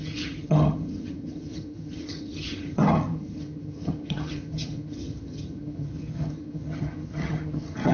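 A silicone spatula scrapes and folds stiff biscuit dough in a glass bowl, with three sharp knocks of spatula and bowl about a second in, about three seconds in and near the end. A steady low hum runs underneath.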